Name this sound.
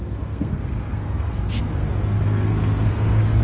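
engine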